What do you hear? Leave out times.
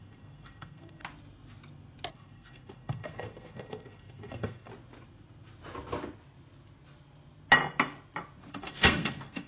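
Kitchenware being handled.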